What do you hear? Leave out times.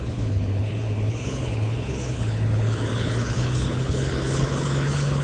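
International Harvester 1066 farm tractor's turbocharged six-cylinder diesel running flat out under heavy load as it drags a weight-transfer sled down a pulling track.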